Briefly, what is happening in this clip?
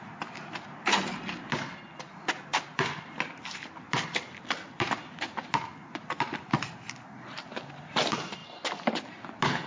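A basketball bouncing on asphalt in repeated dribbles.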